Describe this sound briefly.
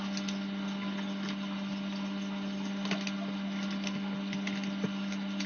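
Scattered faint light clicks and taps of small wooden letter pieces being set into place on a wooden sign, over a steady low hum.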